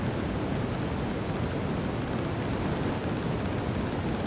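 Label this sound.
room tone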